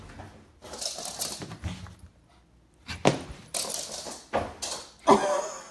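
A small dog barking several times in short, sharp bursts.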